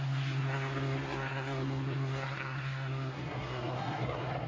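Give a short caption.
The Rolls-Royce Merlin V12 of a taxiing Hawker Hurricane fighter runs at a steady, loud engine note.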